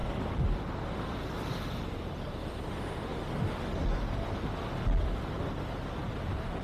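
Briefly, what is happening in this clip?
Steady rushing outdoor noise of wind and surf on a beach, with wind buffeting the microphone in several low thumps.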